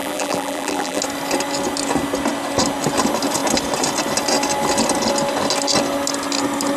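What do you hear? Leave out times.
Dense, rapid underwater clicking and ticking as crabs clamber over each other and over the wire mesh of a crab pot, with a steady low hum that fades in and out.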